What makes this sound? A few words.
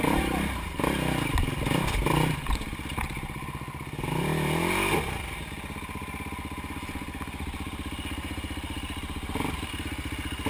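dirt bike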